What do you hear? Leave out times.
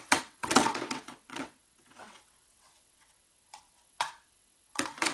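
Clear plastic food tub being handled and knocked against a tabletop.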